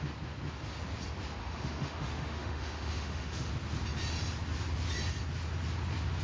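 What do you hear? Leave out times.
Freight cars rolling past with steel wheels clacking and squealing on the track.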